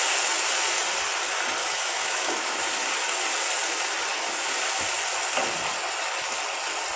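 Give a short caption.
Onion and tomato puree masala sizzling in hot oil in a kadhai: a steady frying hiss with a few faint pops. The tomatoes are frying down.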